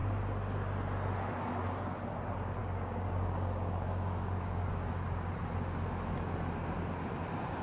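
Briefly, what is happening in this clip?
Road traffic: cars passing one after another.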